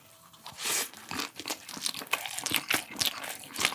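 Close-miked eating of a perilla-leaf wrap of bibim noodles and grilled pork belly: a bite about a second in, then crunchy, wet chewing at about four strokes a second.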